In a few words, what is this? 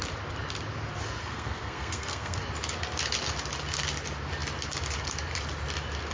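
train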